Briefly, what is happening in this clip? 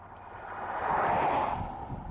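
Wind buffeting the microphone with a steady low rumble.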